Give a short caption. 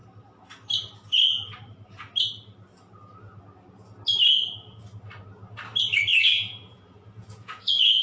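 Caged blue-winged leafbird calling.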